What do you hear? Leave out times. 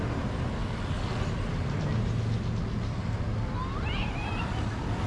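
Steady city road traffic: the continuous noise and low engine hum of passing vehicles.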